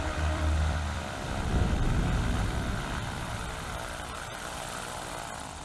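Pipistrel Panthera light aircraft's engine and propeller running on the ground as it taxis, with a steady low hum that swells about one and a half seconds in and then fades slowly.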